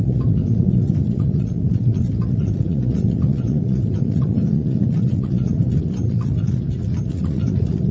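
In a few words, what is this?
drone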